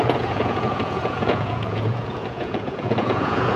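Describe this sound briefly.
Street traffic at night: vehicle engines running continuously.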